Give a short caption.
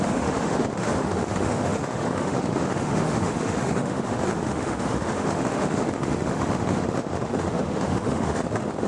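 Steady road noise heard from inside a moving vehicle at highway speed: tyre rumble, engine and rushing air in an even, unbroken noise.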